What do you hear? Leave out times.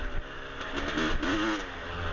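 Husqvarna dirt bike engine under load.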